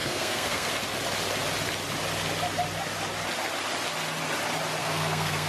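Small waterfall pouring over a rock ledge into a shallow pool, a loud, steady rush of falling water heard from right behind the curtain of water. A low steady hum joins about one and a half seconds in.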